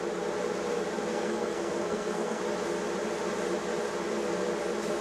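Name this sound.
wood lathe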